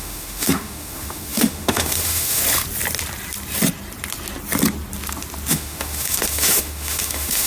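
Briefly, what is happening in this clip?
Fingers pressing and squeezing thick cream cheese slime, making irregular sharp clicks and pops, bunched together in places.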